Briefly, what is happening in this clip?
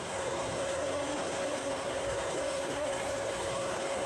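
Farm tractor engine running steadily at a constant speed, with a strong steady whine, while its front-end loader arm carries one end of a heavy half-pole stringer.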